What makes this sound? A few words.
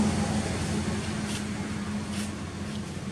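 vehicle engine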